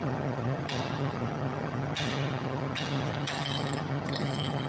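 Metal chains and hooks clinking against a steel hoof-trimming chute as a cow's leg is rigged to be lifted, with about five sharp clinks and a brief metallic ringing near the end. A steady low machine hum runs underneath.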